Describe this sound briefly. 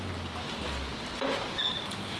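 Scraping and clinking inside a ceramic tandoor as it is cleaned out.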